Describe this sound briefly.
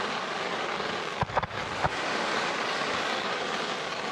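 Fireworks battery firing tailed comets in fans: a continuous loud hissing crackle, punctuated throughout by many sharp launch bangs.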